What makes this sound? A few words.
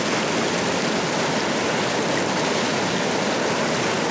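river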